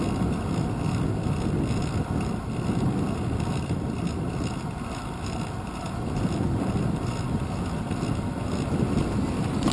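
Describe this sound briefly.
Steady low rumble of wind and road vibration, picked up by a handlebar-mounted GoPro camera on a bicycle riding along a city street.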